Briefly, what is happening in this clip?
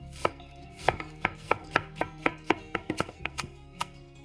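Knife chopping vegetables and herbs on a wooden cutting board.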